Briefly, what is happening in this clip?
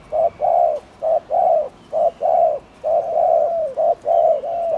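Spotted dove (cu gáy) giving its 'gù' coo.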